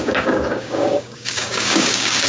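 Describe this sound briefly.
Plastic bubble wrap crinkling and crackling as it is handled and pulled off a boxed computer, with a few sharper cracks and brief pauses.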